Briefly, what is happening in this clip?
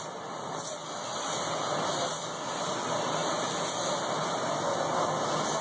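Mitsubishi ML3015EX Plus CO2 laser cutter running while it cuts 1 mm cold-rolled steel sheet.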